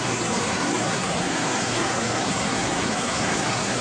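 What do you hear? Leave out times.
Steady, even rushing noise of machinery and air handling, with a faint steady whine and no distinct events.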